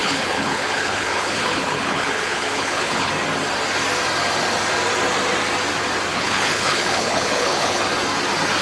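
Miele S511 Cat&Dog vacuum cleaner running steadily, its brush nozzle drawn through a long-haired dog's coat to suck out loose hair.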